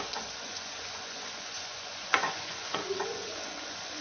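Sweet potato bondas deep-frying in hot oil: a steady sizzle, with a sharp knock a little past halfway and a fainter one soon after.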